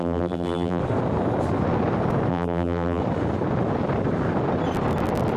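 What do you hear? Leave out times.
Floodwater rushing through the gates of a river barrage: a loud, steady roar.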